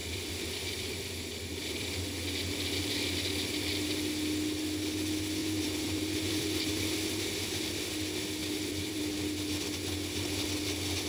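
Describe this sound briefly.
A 2004 Ford Explorer driving at steady road speed, heard from a camera mounted on its hood: a constant rush of wind and road noise with a low hum underneath.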